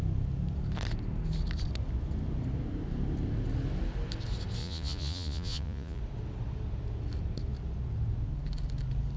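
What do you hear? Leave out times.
Steady low rumble of background noise.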